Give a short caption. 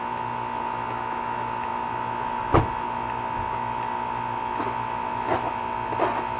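A 2004 Carrier 3-ton heat pump's outdoor unit running in defrost mode, a steady compressor hum with a constant whine.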